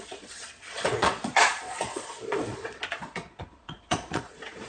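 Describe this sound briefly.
Scattered clicks, knocks and light clatter of a laptop, cable and tools being handled on a workbench.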